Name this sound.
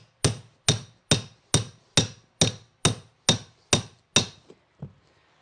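hammer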